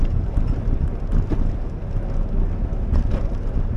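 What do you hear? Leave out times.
Wind buffeting the microphone of a camera riding along an asphalt path, over a steady rumble of wheels on the pavement. A few sharp knocks and rattles break through as the wheels cross cracks in the path.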